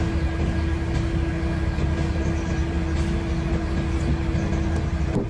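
A steady mechanical hum with a constant low tone, and one short sharp sound about five seconds in.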